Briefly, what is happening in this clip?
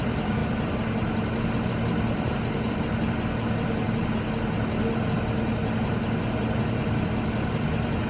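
Steady drone of idling vehicle engines, unchanging throughout.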